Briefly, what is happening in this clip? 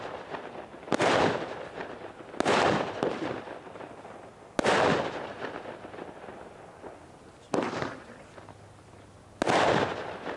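Consumer fireworks from Vulcan's Soul Crushers assortment firing.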